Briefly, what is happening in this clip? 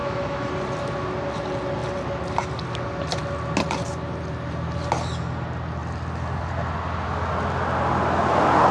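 A vehicle passing.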